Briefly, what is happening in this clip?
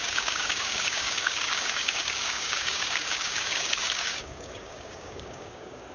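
Two long stretches of steady rushing noise that start and stop abruptly, between quieter outdoor ambience with a few bird chirps.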